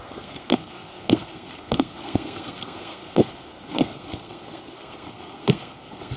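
A hand-held stone hammering a metal tent peg into the ground: about six sharp knocks at an uneven pace, one of them doubled, with a longer gap before the last.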